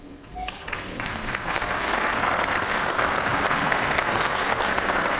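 Audience applauding: the clapping starts about a second in and carries on steadily.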